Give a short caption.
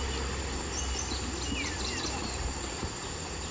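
Steady high-pitched insect chorus from the surrounding fields and vegetation.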